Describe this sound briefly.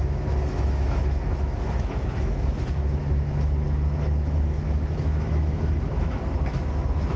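Volvo B7TL double-decker bus heard from inside the saloon on the move, its six-cylinder diesel working hard with the engine note rising and falling, and the body and fittings rattling and knocking throughout.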